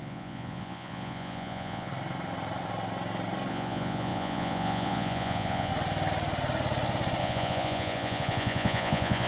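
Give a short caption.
1938 NSU 501 OSL's single-cylinder OHV engine, first heard approaching and growing louder.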